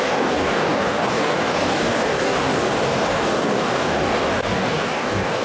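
Ocean surf: waves breaking and washing in a steady rush of noise.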